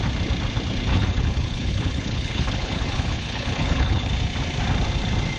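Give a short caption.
Gas engine of a Woodland Mills HM122 portable bandsaw mill running steadily under load as the band blade saws through a fir cant, with wind on the microphone.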